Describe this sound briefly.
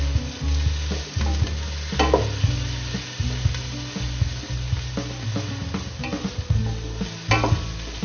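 Sliced onions sizzling in hot oil in a nonstick pot, stirred and scraped across the pan with a wooden spatula.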